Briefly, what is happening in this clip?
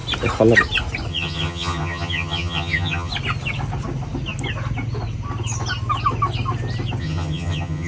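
Young chickens clucking and peeping in quick short calls while being held in the hand.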